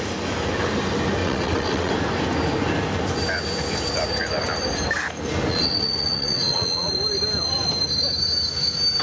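Amtrak passenger coaches rolling past at low speed as the train pulls into a station, a steady rumble of wheels on rail. From about three seconds in, high-pitched squealing joins in, held and stepping in pitch, as the train brakes to a stop.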